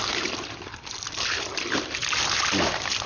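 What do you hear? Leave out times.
Water poured from a steel pot splashing over a large fish laid on coconut palm fronds while hands scrub its skin, the wet fronds crackling and rustling under them.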